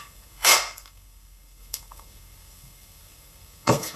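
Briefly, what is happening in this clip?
Sharp plastic clicks and taps of a stamp ink pad being set down on the craft mat and its hinged lid snapped open.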